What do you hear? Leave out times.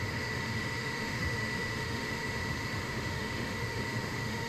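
Gas furnace starting up: the draft inducer motor runs with a steady high whine over a mechanical hum.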